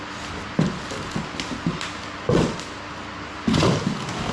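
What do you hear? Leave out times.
Cardboard shipping box being handled while a heavy coiled battle rope is pulled out of it.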